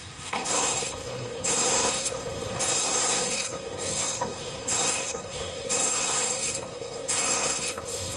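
CNC key-milling machine cutting key blanks: a click under half a second in, then a steady hum from the spindle with shrill, ringing cutting bursts about once a second as the cutter works the keys.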